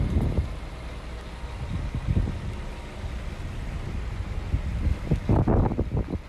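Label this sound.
truck air brake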